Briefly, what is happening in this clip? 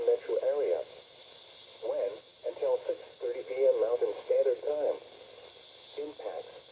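A voice broadcast on NOAA Weather Radio, reading out a weather warning through a Midland weather alert radio's small speaker. It sounds thin and narrow, over a steady radio hiss.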